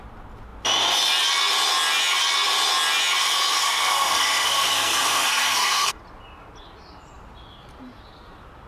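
Handheld circular saw cutting through a wooden board: a loud, steady cutting noise that starts suddenly about half a second in and stops abruptly about five seconds later.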